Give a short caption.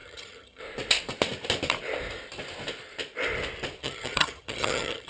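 A paintball player's heavy breathing and movement.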